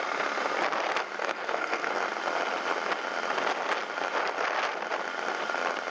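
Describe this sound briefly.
BMW F800ST parallel-twin motorcycle riding at road speed, heard from a camera mounted on the bike.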